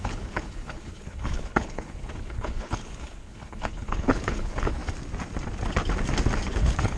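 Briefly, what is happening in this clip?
Mountain bike descending a dirt forest singletrack: tyres rolling over dirt and roots with irregular clicks and knocks of chain slap and rattling parts, over a steady low rumble of wind on the camera's microphone.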